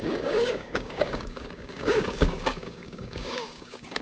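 Zipper on a black fabric TDK cassette carrying case being pulled open in a few short, scratchy pulls, with light handling noise from the case.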